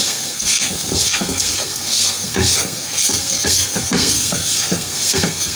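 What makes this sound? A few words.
spatula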